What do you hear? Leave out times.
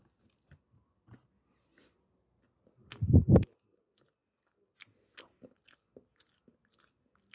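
Close-up chewing of bread: soft, scattered mouth clicks and smacks.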